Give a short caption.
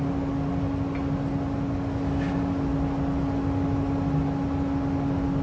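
Steady machine hum with a constant tone.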